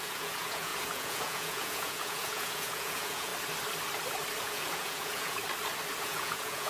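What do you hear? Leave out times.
Steady rushing of running water.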